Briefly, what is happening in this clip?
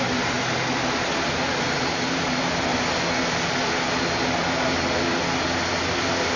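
ATR-72 turboprop engine starting, heard through terminal glass.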